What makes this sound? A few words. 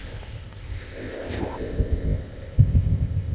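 ocean waves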